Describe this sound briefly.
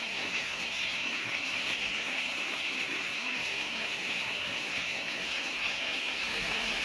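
Heavy rain falling, a steady dense hiss.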